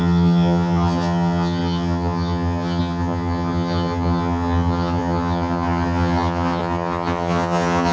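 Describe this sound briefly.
Outdoor street ambience with road traffic.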